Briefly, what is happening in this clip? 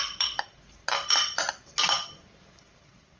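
A metal spoon clinking against bowls as almond flour is scraped out into a stainless steel mixing bowl: about six sharp, ringing clinks in quick groups.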